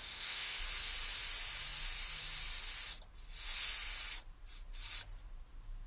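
Compressed air hissing out of the Schrader valve on a DURO pneumatic air-suspension panel as its pin is pressed, letting pressure out of an air spring. There is one long hiss of about three seconds, then a shorter one, then three brief spurts.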